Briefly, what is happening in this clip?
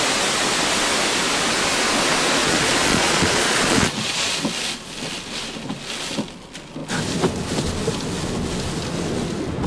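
Hurricane wind and heavy rain in a steady, loud rush.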